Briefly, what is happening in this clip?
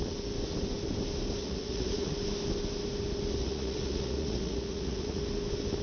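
Audi R8 cruising at freeway speed, heard from a hood-mounted action camera: heavy wind rushing over the microphone with a steady engine drone underneath.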